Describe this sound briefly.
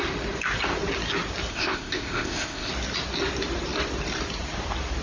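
A person chewing raw radish.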